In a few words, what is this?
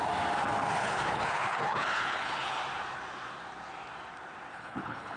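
vehicle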